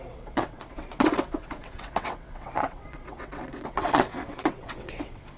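Irregular plastic clicks and knocks from hands handling the casing and internals of an Epson ink-tank printer and lowering its scanner lid shut, the loudest knock about four seconds in, over a low steady hum.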